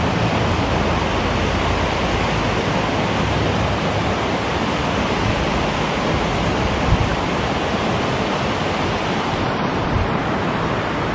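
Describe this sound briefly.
River water rushing steadily, an even wash of noise with no letup.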